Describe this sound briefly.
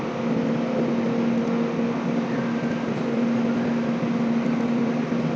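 Steady machinery hum with a constant hiss and a low steady tone running through it.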